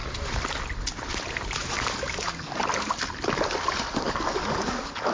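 River water splashing and trickling, with many irregular sharp splashes and a low rumble of wind on the microphone.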